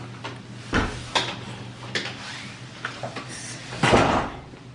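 Several knocks and clunks, the loudest about four seconds in, over a steady low hum.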